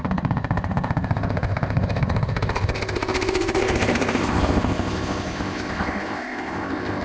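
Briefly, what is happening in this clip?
Helicopters flying low overhead, their rotors making a fast, steady chop over a steady hum.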